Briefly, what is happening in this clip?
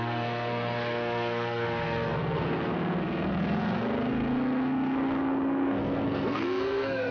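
Propeller airplane engines droning during stunt flying.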